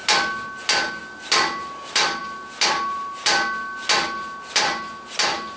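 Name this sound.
hammer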